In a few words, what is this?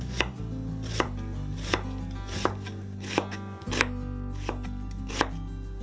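knife chopping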